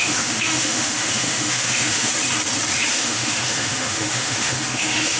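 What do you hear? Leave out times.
Vegetables stir-frying in a wok: a steady sizzling hiss, with a metal spatula clinking and scraping against the wok at irregular moments as the food is tossed.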